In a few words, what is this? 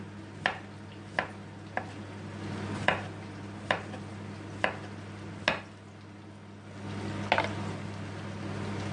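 frying burgers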